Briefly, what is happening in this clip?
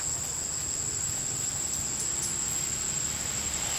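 Steady, high-pitched insect drone in forest, over a low rumble.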